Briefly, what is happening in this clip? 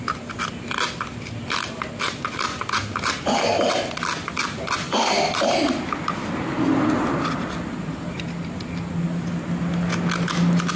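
Carbon rod from a dry-cell battery being scraped to a point.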